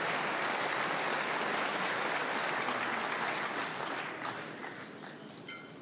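Audience applauding, loud and steady at first, then dying away over the last two seconds to a few scattered claps.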